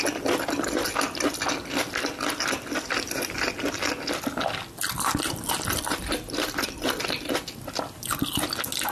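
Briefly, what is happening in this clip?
Close-miked chewing of a spring roll, with many small crisp crunches and wet mouth sounds.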